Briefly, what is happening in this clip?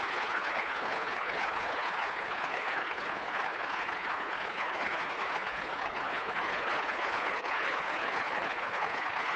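Large audience applauding steadily, a dense even clapping that does not build or fade.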